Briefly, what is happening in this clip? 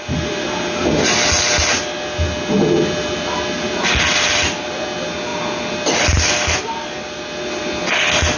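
Electric arc welder laying a series of short tack welds on a cracked Stihl 070 chainsaw crankcase.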